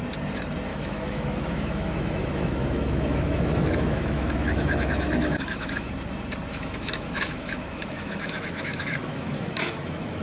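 Metal scraping and rubbing over a steady workshop machine hum, which drops away about five and a half seconds in, followed by a few sharp clicks.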